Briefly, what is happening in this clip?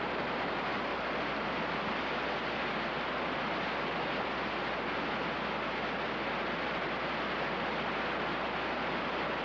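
Steady rush of stream water tumbling over rocks in white-water rapids.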